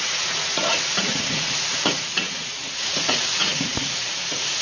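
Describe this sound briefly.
Stir-frying in a wok: chicken and dried tofu sizzling in hot oil while a metal spatula scrapes and knocks against the wok again and again.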